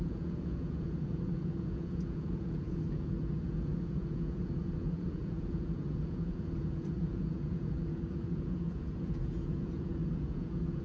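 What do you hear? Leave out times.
Cabin noise inside an Airbus A319-111 with its CFM56 engines running at a steady low power.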